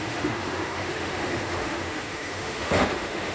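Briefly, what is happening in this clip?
Steady hiss of heavy rain and tyres on a wet, flooded road, heard from a moving vehicle in traffic.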